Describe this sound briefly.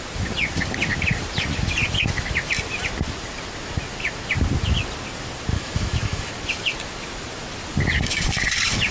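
Cockatiel chirping in quick runs of short, high notes.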